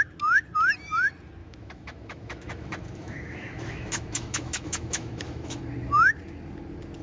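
Short rising whistles, four in quick succession and one more near the end, with a run of sharp clicks in between.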